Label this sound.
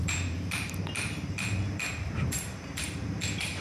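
indicator flasher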